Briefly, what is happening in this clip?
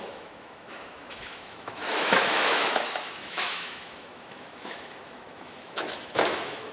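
Handling of a cardboard motor box and its packaging.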